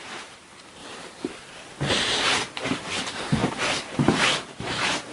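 Handling noise of thin abrasive cut-off discs in a gloved hand: irregular scraping and rustling with light knocks, starting about one and a half seconds in.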